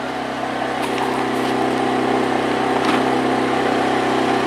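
A steady engine-like hum with several even tones that does not change, and a couple of faint footsteps.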